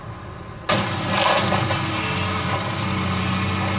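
CAT hydraulic excavator's diesel engine running under load as the machine works. It comes in suddenly about a second in, with a brief louder rush half a second later, runs steadily and cuts off sharply at the end.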